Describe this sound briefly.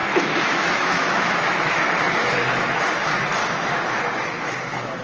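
Applause from the assembly's members, greeting a deputy called up to take his oath.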